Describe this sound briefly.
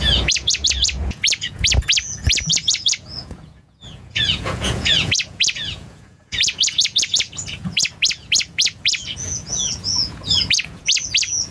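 Bar-winged prinia (ciblek) singing loudly.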